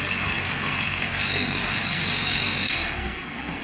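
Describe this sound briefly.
Benchtop laboratory vortex mixer running steadily, shaking a test tube held down on its cup to mix the contents.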